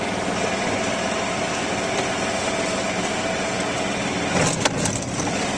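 Golf cart running steadily at about 12 mph on a wet path, its drive making a constant hum. A few short knocks come near the end.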